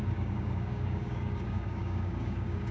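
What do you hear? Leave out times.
A tractor engine runs steadily under load, pulling a tile plow that lays drain tile. The low engine drone holds an even pitch and level.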